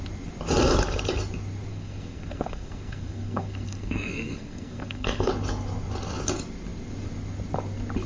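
Close-miked mouth sounds of a person sipping raita from a small steel bowl: a loud slurp about half a second in, a few shorter slurps in the middle, with small wet mouth clicks and chewing between them.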